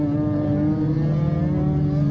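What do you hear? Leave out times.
Several stock car engines of up to 1800 cc racing on a dirt track: overlapping engine notes rise and fall as the cars accelerate and lift off through the turns.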